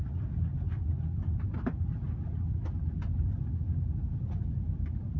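Airbus A380 cabin noise on final approach, heard from inside the cabin: a steady low rumble of engines and airflow, with a few faint clicks.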